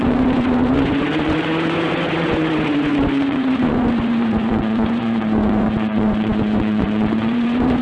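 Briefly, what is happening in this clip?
Hovercraft engine and fans running loud and steady, heard from on board. The engine pitch eases down a few times.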